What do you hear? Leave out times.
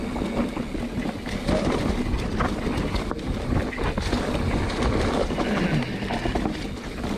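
Mountain bike riding over a leaf-covered, rocky trail: tyres rolling through dry leaves and over stone slabs, with frequent clicks and knocks from the bike. Wind rumble on the handlebar camera's microphone.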